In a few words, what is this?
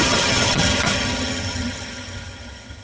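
hiss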